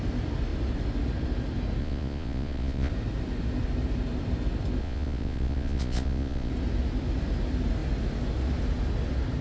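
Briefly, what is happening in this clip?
Steady cabin noise in the cockpit of a four-turbofan Boeing C-17 Globemaster III in flight.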